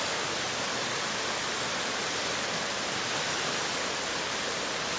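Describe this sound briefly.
Fast creek water rushing through rapids: a steady, even rush of white water.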